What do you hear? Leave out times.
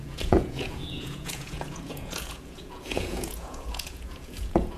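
A person chewing a mouthful of cheesy pizza crust close to the microphone, with irregular sharp clicks.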